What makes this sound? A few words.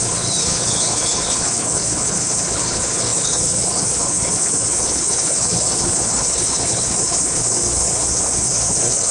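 insects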